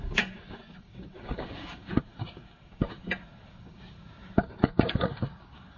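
Scattered light clicks and knocks of a BMR cradle lockout insert being worked and turned by hand in a Camaro's rear cradle bushing, fiddled until it drops in. A quick cluster of sharper clicks comes about four and a half seconds in.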